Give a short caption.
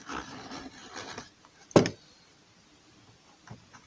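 Handling noises from a model engine house being turned and worked on by hand.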